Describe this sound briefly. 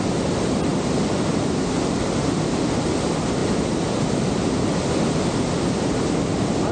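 Steady rushing noise of wind on the microphone and moving water, even and unbroken.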